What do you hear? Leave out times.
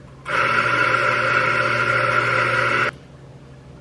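Electric coffee grinder grinding a single espresso dose into the portafilter.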